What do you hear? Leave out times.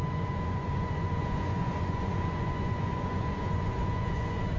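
In-cabin noise of an Audi RS6 at about 200 mph: a loud, steady rumble of wind, tyres and engine, with a steady high whine over it.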